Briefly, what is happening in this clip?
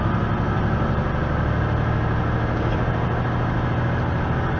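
Semi truck's engine and road noise heard inside the cab while driving on the highway.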